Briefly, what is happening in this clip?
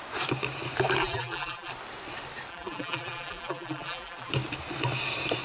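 Handling noise on a rifle-mounted thermal scope as the rifle is swung around: three bursts of rustling and rubbing with sharp knocks and clicks.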